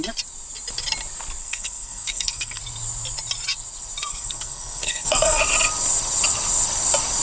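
Steady high trilling of insects, crickets, with scattered light clinks and scrapes of a metal spoon in a copper saucepan as food is scooped out. The overall sound grows louder a little past halfway, as the pan is tipped over a metal food jar.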